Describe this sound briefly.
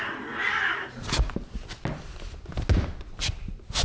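A cat yowling in two long, wavering meows.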